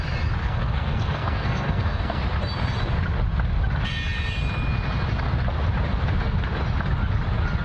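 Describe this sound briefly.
Loaded covered hopper cars of a grain train rolling past in a steady rumble, wheels clacking over the rail joints.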